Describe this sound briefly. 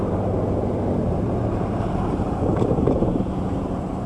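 An engine idling steadily, with a low hum, while cars pass by on the road now and then.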